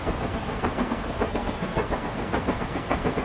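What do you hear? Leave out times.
Steam locomotive working hard up a steep 1 in 49 gradient.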